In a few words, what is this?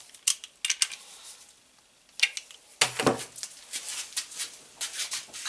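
hand tools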